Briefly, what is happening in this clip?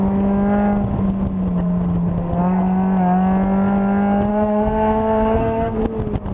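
Mazda Miata's four-cylinder engine pulling hard through an autocross run, heard from inside the open cockpit.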